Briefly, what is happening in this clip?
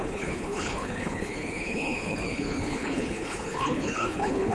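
Indistinct chatter of distant shoppers' voices in a large indoor store.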